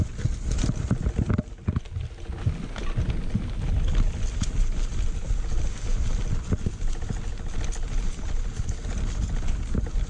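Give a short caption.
Wind buffeting the microphone as a mountain bike rolls fast down a dirt trail, a steady low rumble with tyre noise and frequent short rattles and knocks from the bike going over bumps.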